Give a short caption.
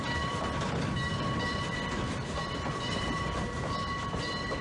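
Cass Scenic Railroad Shay No. 6, a geared steam locomotive, moves slowly past and pulls away with its cars, its rumble and clanking growing fainter.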